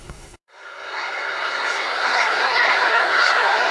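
A large flock of geese calling, a dense chorus of many overlapping calls that fades in about a second in and builds to a steady level.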